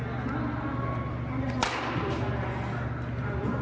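A single sharp crack of a wooden baseball bat hitting a tossed ball, about two seconds in.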